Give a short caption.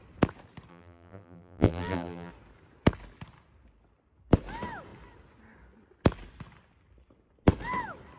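Consumer aerial fireworks going off in a steady string.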